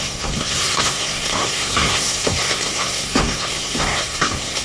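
Chopped onion sizzling in hot oil in a frying pan while a spatula stirs and scrapes it around the pan, with a sharp clack near the end.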